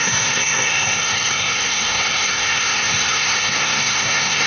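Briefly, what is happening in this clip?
Black Cat Plasma Gun firework fountain spraying sparks: a steady, loud rushing hiss.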